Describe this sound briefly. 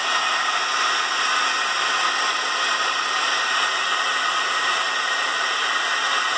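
Handheld hair dryer switching on and running steadily: an even rush of blowing air with a faint steady whine.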